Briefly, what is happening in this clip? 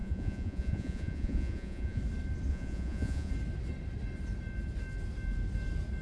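Freight train cars, open and covered hoppers, rolling past close by: a steady loud rumble of steel wheels on rail with scattered clicks.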